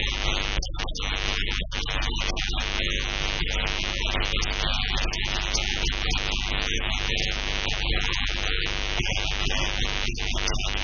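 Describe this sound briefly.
Steady hiss and static from the recording, with a thin high whine and a low hum throughout; no voices come through.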